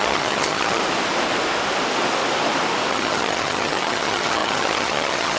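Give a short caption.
Steady rushing noise of sea surf below the cliff, even throughout with no separate wave breaks standing out.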